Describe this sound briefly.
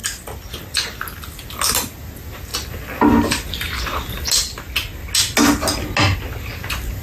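Metal spoons and chopsticks clinking irregularly against bowls and a metal tray, with the mouth sounds of two people eating.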